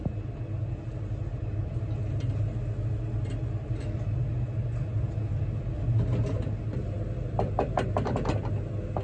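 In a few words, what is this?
whisking eggs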